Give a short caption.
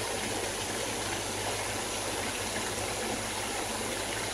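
Steady bubbling and splashing of air lines aerating a concrete koi pond, air breaking the water's surface in several spots.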